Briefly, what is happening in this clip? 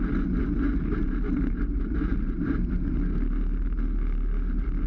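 Polaris RZR 570 side-by-side's single-cylinder engine running at a steady pace as the machine drives along a dirt trail.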